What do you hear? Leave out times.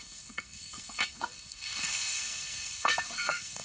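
Cast-iron Dutch oven and lid clanking as they are handled: about six sharp metallic knocks with a short ring.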